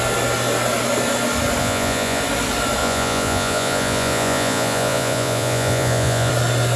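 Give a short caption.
Rotary floor machine running, its rayon-blend cleaning pad spinning on low-pile carpet.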